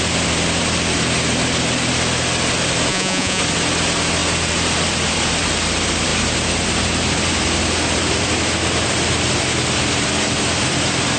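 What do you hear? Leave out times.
WashWorld Razor touchless car wash spraying a pickup truck, a steady hiss of water jets and mist in the enclosed bay.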